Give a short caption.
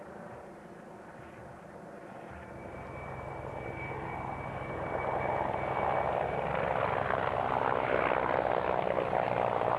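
Mi-24P attack helicopter flying past.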